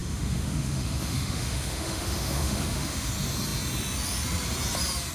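Holy Stone F181G quadcopter flying: its motors and propellers make a high whine that wavers up and down in pitch as it manoeuvres, over a steady low rumble.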